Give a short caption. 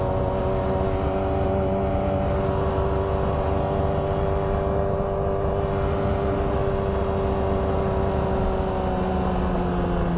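Motorcycle engine at road speed.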